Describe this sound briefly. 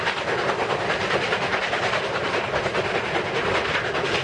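Steam locomotive 4960, a 2-8-2, running at speed, heard from the vestibule right behind it: a steady, loud rush of the engine's exhaust chuffing mixed with the clatter of wheels on the rails.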